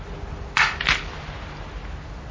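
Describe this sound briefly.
A sick man coughing hard.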